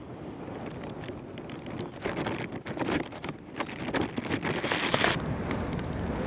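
Gusty wind rushing over the microphone, buffeting it with a low rumble; it grows louder about one and a half seconds in and surges in irregular gusts.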